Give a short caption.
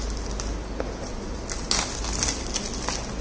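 A shrink-wrapped cardboard earbud box being handled and unwrapped: scattered taps and light rustles.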